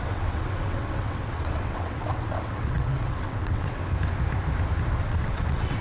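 Irregular light clicks of a computer mouse while a document is scrolled, starting about one and a half seconds in and coming thickest in the second half, over a steady low hum.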